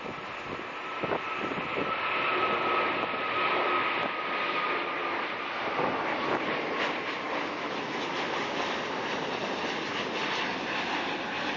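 Airbus A350-1000's Rolls-Royce Trent XWB-97 turbofans at takeoff power as it climbs out overhead: a steady jet roar that swells about a second in, with a high fan whine that slowly falls in pitch as the aircraft passes.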